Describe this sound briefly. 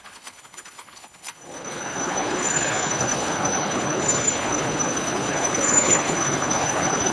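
Tea-factory machinery running: electric-motor-driven CTC rollers and leaf conveyors make a loud, steady mechanical din with a constant high whine.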